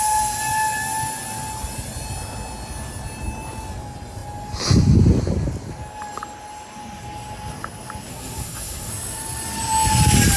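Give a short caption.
Twin 30 mm electric ducted fans of an RC model plane whining at a steady high pitch in flight.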